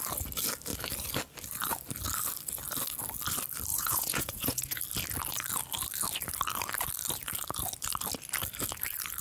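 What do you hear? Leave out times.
Close-miked crunching and chewing of a fried cream cheese ball, the crisp breaded crust crackling in quick bites.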